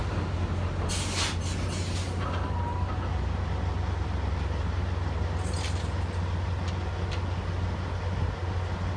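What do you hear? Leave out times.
Drilling rig machinery running steadily with a low engine drone.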